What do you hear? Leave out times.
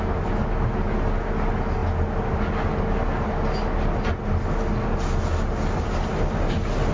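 Osaka Metro 200 series New Tram, a rubber-tyred automated guideway train, running between stations at steady speed.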